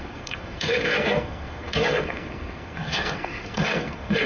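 A metal utensil scraping ground beef across a flat griddle, in a series of short scrapes about once a second.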